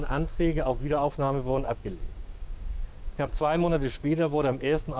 Altonaer Blutsonntag - Gedenktag Justizopfer Altonaer Blutsonntag, 01.08.2009. Teil 3
Rede von Olaf Harms, Mitglied der Fraktion Die Linke, Bezirksversammlung Hamburg-Mitte, Vorsitzender der DKP